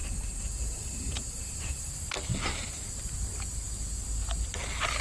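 Handling of a baitcasting rod and reel: one sharp click about two seconds in and a few fainter ticks, over a quiet open-air background.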